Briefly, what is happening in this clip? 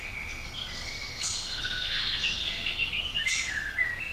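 Woodland birdsong: several birds singing at once in an unbroken chorus of short chirps and whistled phrases.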